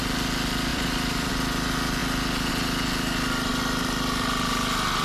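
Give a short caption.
Small engine of a Lukas hydraulic power unit running steadily, its note shifting slightly a few times.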